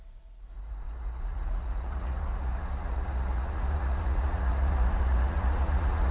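Narrowboat's engine running steadily while cruising, coming in about half a second in and growing louder over the next few seconds.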